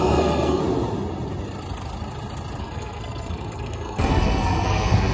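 Engine of a self-loading concrete mixer running steadily as the machine works. The sound drops somewhat in the middle, then jumps back louder and changes abruptly about four seconds in.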